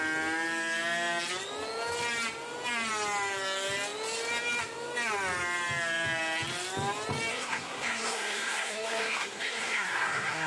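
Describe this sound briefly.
Electric hand planer running as it shaves a wood slab. Its motor whine drops in pitch each time a pass bites into the wood and climbs back as the load comes off, over and over.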